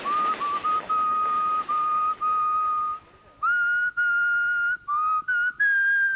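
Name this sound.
whistling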